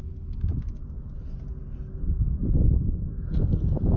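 Wind buffeting the microphone: an uneven low rumble that swells in two stronger gusts in the second half, over a faint steady hum.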